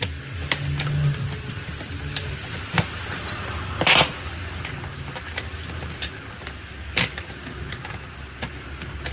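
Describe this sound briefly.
Irregular light clicks and taps as hands and small tools handle an opened laptop's motherboard and plastic chassis.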